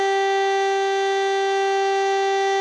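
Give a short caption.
DS977 motor-driven civil-defence siren sounding one steady, unbroken tone at constant pitch, rich in overtones: the continuous test tone of the Czech monthly siren test.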